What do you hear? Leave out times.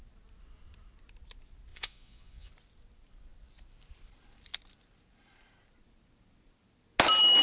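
Small clicks of a revolver being handled and loaded.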